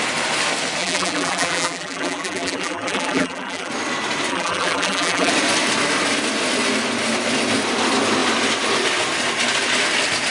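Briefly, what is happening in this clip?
Tri-ang OO-gauge model trains running on steel sectional track.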